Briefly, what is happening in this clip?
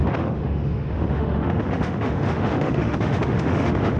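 Wind buffeting the microphone over the steady drone of a motorized outrigger boat's engine under way, with water rushing past the hull.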